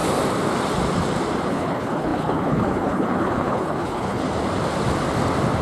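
Steady wash of surf on a beach, with wind rumbling on the microphone.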